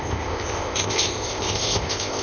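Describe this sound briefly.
A horse loping through shallow snow, its hooves making soft, irregular crunching thuds under a steady low rumble of wind on the microphone.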